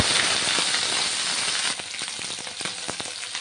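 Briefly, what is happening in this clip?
Pieces of turmeric-marinated katla fish frying in hot oil in a pan.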